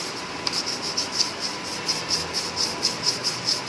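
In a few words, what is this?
pencil on paper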